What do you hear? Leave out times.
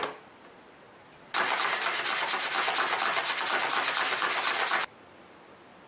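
Small clover-shaped candies and their plastic pouch handled in a cardboard box.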